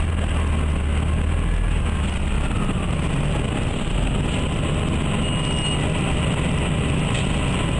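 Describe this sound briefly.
Orion V transit bus's Detroit Diesel Series 50G natural-gas engine and Allison transmission running, heard from inside the passenger cabin over road noise.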